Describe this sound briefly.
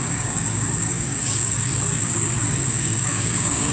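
A steady high-pitched insect drone, one unbroken tone, over a low steady hum.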